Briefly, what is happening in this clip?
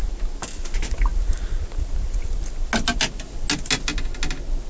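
Wind buffeting the microphone as a low, uneven rumble on a small drifting boat.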